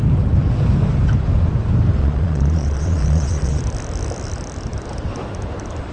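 Wind buffeting the microphone over surf washing against jetty rocks. About two and a half seconds in, a spinning reel gives a high whir as its handle is cranked to retrieve line, which gives way to light rapid ticking near the end.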